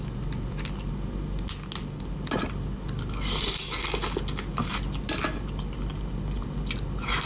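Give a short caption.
Crab being eaten up close.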